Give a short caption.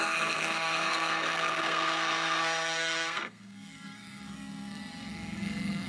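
Makita DTM52 cordless brushless oscillating multi-tool running as its Starlock blade cuts a sheet board.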